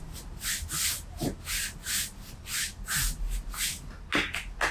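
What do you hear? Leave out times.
Hands massaging a back.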